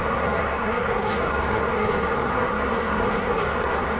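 Steady electrical mains hum, several unchanging tones at a constant level.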